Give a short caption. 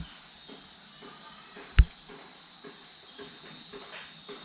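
A steady, high-pitched chorus of insects trilling.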